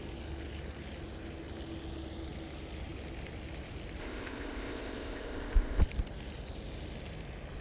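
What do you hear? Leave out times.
Steady outdoor background noise with a few sharp clicks and knocks.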